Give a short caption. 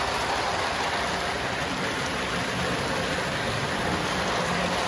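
Lionel O-gauge model train rolling along three-rail track, heard close up from on board: a steady rushing rumble of wheels and motor.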